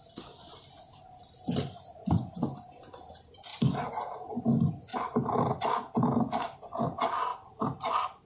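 Scissors snipping a series of small clips into the curved neckline seam allowance of a sewn blouse, so the neck edge will turn and lie flat. The snips are faint, short and irregular, roughly a dozen of them spread over the last seven seconds.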